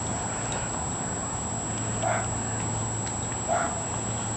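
Chesapeake Bay Retriever puppy giving two short high yips, about two and three and a half seconds in, while it bites at a push broom, over a steady rushing noise.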